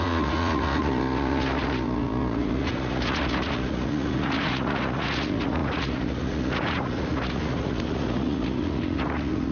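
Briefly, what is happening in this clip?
Motorcycle engine running at speed on a rough dirt track.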